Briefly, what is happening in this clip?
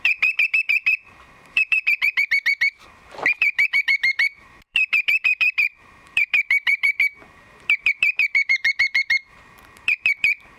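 Cockatiel calling 'kyo-kyo-kyo' in fast strings of short, high-pitched notes.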